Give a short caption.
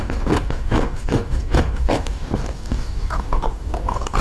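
Clear ice cubes being bitten and crunched between the teeth, close to the microphone.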